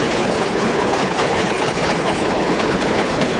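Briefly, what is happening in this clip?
Freight train of open-top hopper cars rolling past close by, its steel wheels running steadily over the rails.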